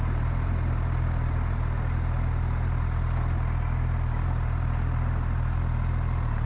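Motorcycle engine running at a steady, unchanging speed, a low even hum.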